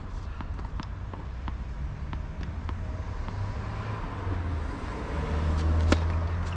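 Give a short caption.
Tennis balls struck by rackets and bouncing on hard courts: a string of short, sharp pops.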